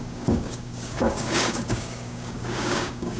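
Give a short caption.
Light knocks and taps of an IKEA Micke drawer's particleboard panels being handled and pressed together by hand as the back panel goes into the grooves. Scattered single knocks.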